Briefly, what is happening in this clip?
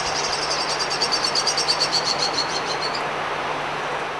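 A rapid, even run of high chirps over steady outdoor background noise with a faint low hum.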